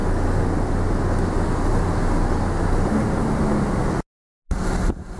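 Loud, steady rumble of storm wind mixed with the running of a moving vehicle, with a low drone underneath. The sound cuts out completely for about half a second near the end, then comes back quieter.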